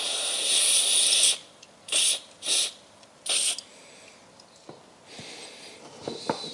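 Aerosol spray can fired through its thin extension straw into the bore of a brake master cylinder. There is one long hiss of about a second and a half, then three short spurts, then a few faint taps near the end.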